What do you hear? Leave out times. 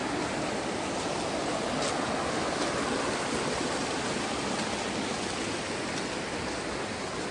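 Fast, shallow mountain stream rushing over rocks: a steady wash of water.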